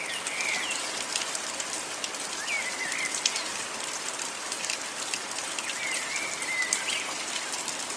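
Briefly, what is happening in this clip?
Steady rain falling on rooftops and trees in a thunderstorm, an even hiss with water dripping and running off the roofs.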